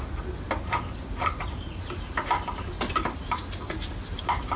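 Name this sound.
distributor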